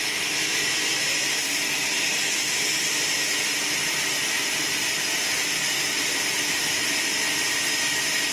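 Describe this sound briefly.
Trolley band sawmill running.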